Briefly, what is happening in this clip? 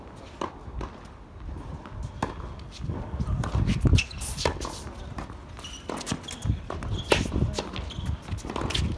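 Tennis ball being struck by racquets and bouncing on a hard court during a rally, a series of sharp pops at uneven spacing, with players' footsteps.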